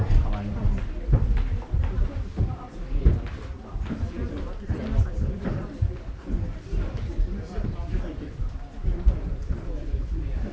veranda, Ryoanji garden, Kyoto - six red silent buckets
gardens sonority
wooden floor